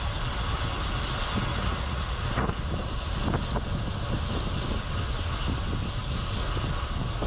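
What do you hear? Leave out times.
Wind buffeting the microphone of a camera riding on a moving bicycle: a steady low rumble.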